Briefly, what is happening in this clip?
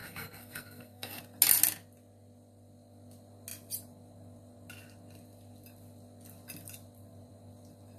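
Metal fork and knife clinking and scraping against a plate while cutting grilled chicken.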